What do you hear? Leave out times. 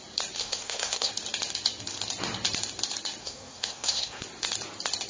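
Mustard and cumin seeds crackling and popping in hot oil in a pressure cooker, a quick run of sharp pops over a steady sizzle: spices spluttering as they are tempered.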